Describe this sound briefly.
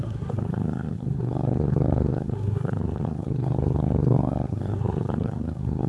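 Domestic tabby cat purring.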